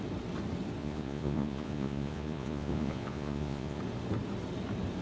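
Heavy rain drumming on a car's roof and windows, heard from inside the moving car's cabin along with wet road and tyre noise; a few faint clicks come from a cardboard box being handled.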